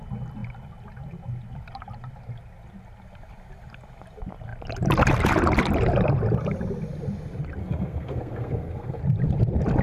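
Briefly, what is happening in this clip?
A scuba diver's regulator heard underwater.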